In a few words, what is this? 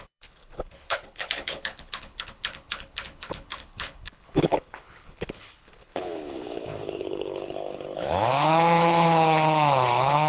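chainsaw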